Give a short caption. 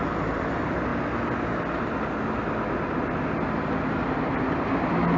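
A heavily loaded cargo truck and a DLTB Co. intercity coach pass close by, with diesel engines and tyres on the road.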